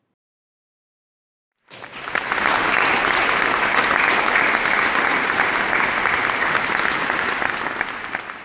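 Audience applauding, a dense patter of many hands clapping that cuts in about one and a half seconds in, holds steady and fades away near the end.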